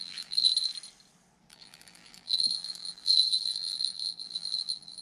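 Spinning reel's drag buzzing in runs as a hooked trout pulls line. It buzzes through the first second, stops, and starts again about two and a half seconds in, running until near the end.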